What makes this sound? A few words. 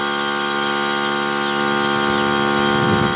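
air compressor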